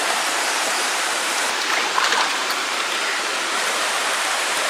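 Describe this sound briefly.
Mountain trout stream running over rocks and riffles, a steady rush of water.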